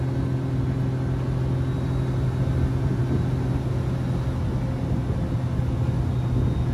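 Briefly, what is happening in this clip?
2023 Kawasaki Mule Pro-FXT side-by-side's three-cylinder engine running steadily at highway speed, just under 50 mph, as a steady, unchanging drone.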